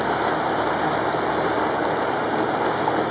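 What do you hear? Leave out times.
Water rushing and churning in the bow wave and wash of a passing inland barge combination.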